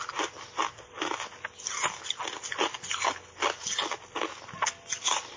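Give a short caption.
Dry block ice coated in milk powder and matcha being bitten and chewed.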